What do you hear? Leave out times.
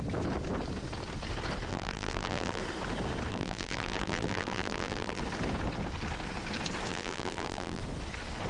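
Wind rushing over the microphone of a mountain bike's camera on a descent, over a steady rumble of tyres on the trail, with scattered knocks from the bike.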